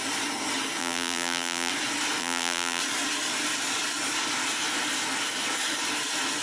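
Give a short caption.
Handheld gas torch burning with a steady hiss as its flame toasts oak staves.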